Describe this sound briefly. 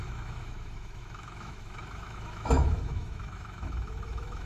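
John Deere 5310 tractor's three-cylinder diesel engine running steadily under load while pulling a water tanker through mud.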